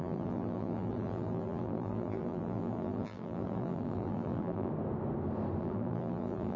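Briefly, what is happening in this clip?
Shop machinery running steadily.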